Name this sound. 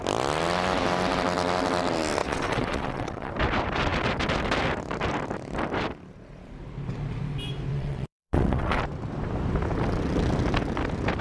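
motorcycle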